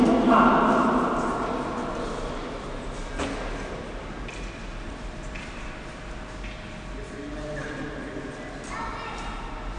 Oldenburg Hbf - hall ambience
Oldenburg Hauptbahnhof, main station ambience, rush hour in corona/ covid-19 times
(Sony PCM D50, Primo EM172)